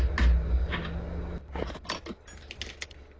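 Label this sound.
milling machine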